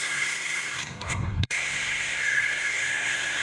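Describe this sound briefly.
Angle grinder grinding metal, throwing sparks: a steady high whine with a gritty grinding hiss.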